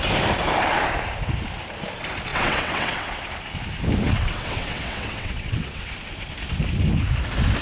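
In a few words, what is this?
skis on snow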